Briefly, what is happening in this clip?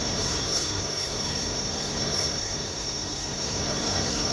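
Bench grinder running steadily while a thin steel wire, the spring wire of a clothespin, is held against the spinning stone wheel and ground. The contact adds a high hissing scrape that comes and goes.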